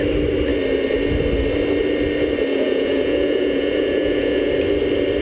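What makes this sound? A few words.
RC model vehicle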